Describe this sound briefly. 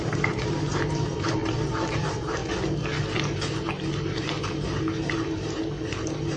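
Wooden spatula stirring thick, sticky Mysore pak batter of gram flour, sugar syrup and ghee in a non-stick kadai, making faint irregular squelches and small ticks, over a steady low hum.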